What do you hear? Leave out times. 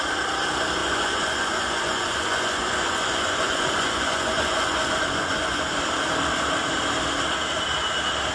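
Go-kart engine running at racing speed through an onboard camera, its pitch rising and falling faintly, under heavy wind rush on the microphone.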